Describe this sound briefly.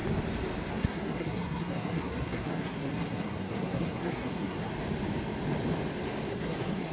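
Passenger train coaches rolling past on a curve: a steady rumble of wheels on rail with scattered sharp clacks at the rail joints and thin wheel squeal in places.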